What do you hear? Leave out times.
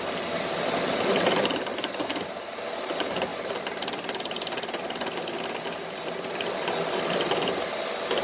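Metal lathe running with a rod spinning in its chuck and pressed end-on against a stationary rod in a tailstock drill chuck: the friction-heating stage of a friction weld.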